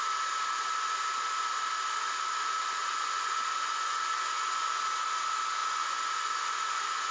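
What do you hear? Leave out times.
Steady whir of an electric fan or blower with a constant high-pitched whine, unchanging throughout.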